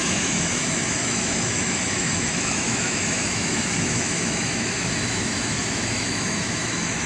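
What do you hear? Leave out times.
Rubber hose production line machinery running: a loud, steady rushing noise.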